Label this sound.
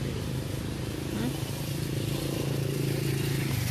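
engine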